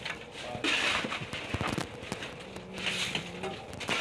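Metal shovel scooping crushed ice and tossing it over the catch in a fishing boat's hold, icing the fish to keep them from spoiling: three or four gritty crunching, scraping swishes about a second apart, over a faint steady hum.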